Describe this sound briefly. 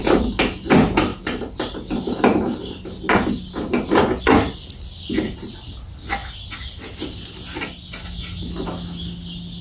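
Hand ratchet and socket clicking in short, irregular runs, with taps of the metal tool, as rusted fasteners are worked loose.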